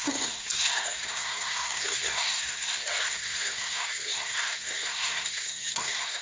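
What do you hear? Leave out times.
Cauliflower florets deep-frying in hot oil in a karahi, a steady sizzle, while a metal spatula stirs and scrapes them.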